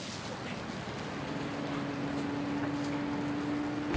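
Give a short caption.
Street traffic.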